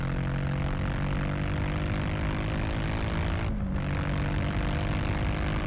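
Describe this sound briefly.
Honda Africa Twin Adventure Sports' 1084 cc parallel-twin engine on the road, heard from the rider's seat.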